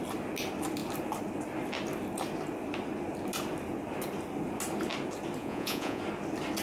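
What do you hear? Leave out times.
Close-miked chewing of fried chicken: irregular sharp wet clicks and smacks from the mouth.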